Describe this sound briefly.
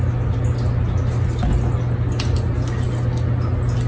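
Small handling sounds of die-cut paper pieces being glued onto cardstock: faint light ticks and rustles over a steady low hum.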